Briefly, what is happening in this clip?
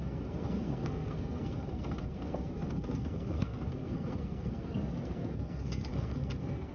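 Ford Bronco driving slowly over a rocky dirt trail: a steady low engine and tyre noise, with many small clicks and knocks from stones under the tyres.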